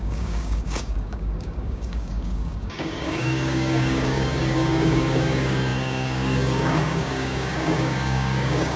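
Plastic film crinkling as it is handled and pressed around a package, then, about a third of the way in, a Dyson V15 Detect cordless stick vacuum cuts in and runs steadily, pushed over a tile floor.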